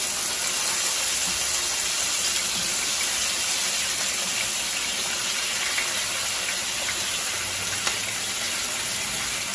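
Marinated chicken pieces sizzling in hot olive oil in a nonstick frying pan over a gas burner turned up to full high: a steady hiss with a few small pops.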